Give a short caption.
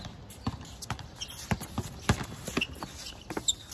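Basketball bouncing on an outdoor concrete court, with the scuffs of players' sneakers: a string of irregular sharp thuds.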